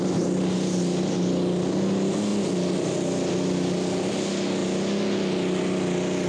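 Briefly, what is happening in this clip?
John Deere pulling tractor engine at full power dragging a weight-transfer sled, its note wavering under load.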